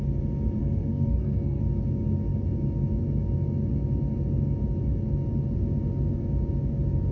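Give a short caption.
Steady cabin noise of a passenger jet in flight, heard from inside: an even rumble with a few constant humming tones over it.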